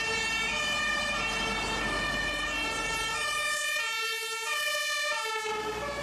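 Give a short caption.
Two-tone sirens of German fire-service vehicles.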